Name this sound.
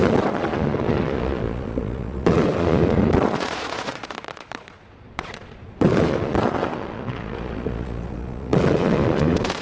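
fireworks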